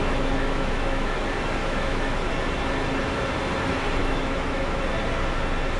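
Steady drone of an idling bus engine with a constant hum, over the busy noise of a bus terminal.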